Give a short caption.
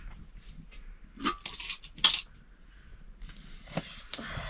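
Metal cooking pots and utensils clinking and knocking.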